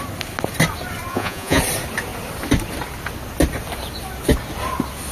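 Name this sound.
hand tool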